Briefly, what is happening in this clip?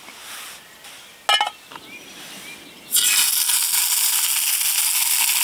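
A few sharp clinks and knocks of cookware.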